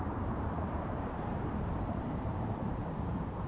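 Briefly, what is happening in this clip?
Steady downtown street traffic: road vehicles running past as a constant low rumble and hiss.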